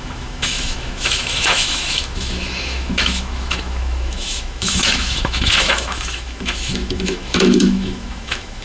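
Scattered clicks and light taps of small objects being handled at a desk, a few seconds apart, the loudest about three-quarters of the way through.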